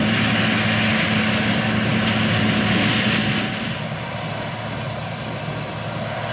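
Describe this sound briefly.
John Deere 7720 Turbo combine harvesting soybeans, its turbocharged diesel engine and threshing machinery running with a steady hum.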